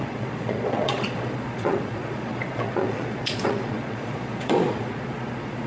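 A handful of light clicks and taps, the sharpest about three and a half and nearly five seconds in, as rubber plugs are worked out from underneath the silencer of a tankless gas water heater. A steady low hum runs underneath.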